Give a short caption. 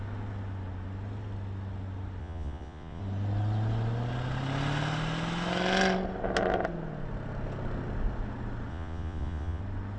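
The 2020 Jaguar F-Type R's supercharged V8 exhaust, heard from the open cockpit with the roof down.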